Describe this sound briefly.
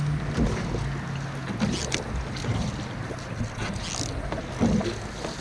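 Single-blade canoe paddle strokes.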